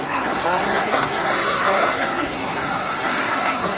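Many people and children talking and calling out at once, a steady crowd babble with no single clear voice.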